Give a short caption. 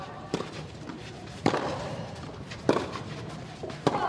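Tennis rally.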